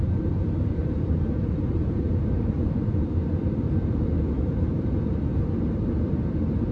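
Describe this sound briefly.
Steady low drone inside the cabin of an Airbus A320-200 in flight: engine and airflow noise heard from a window seat over the wing, with a faint steady whine above it.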